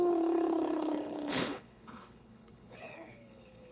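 A baby's long, high voice, held for about a second and a half and falling slightly in pitch, then a short breathy burst. A faint, thin, falling whine follows about three seconds in.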